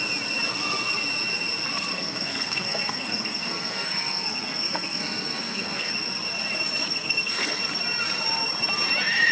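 Cicadas droning steadily at a high pitch over a background hiss, with a short high call near the end.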